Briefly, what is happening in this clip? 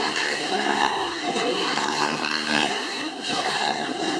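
Radio-controlled helicopter flying 3D aerobatics: the main rotor and motor drone steadily with a high whine. Their pitch and loudness rise and fall as the model flips and hangs inverted and nose-up.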